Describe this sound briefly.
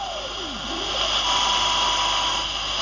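Portable radio hissing with static.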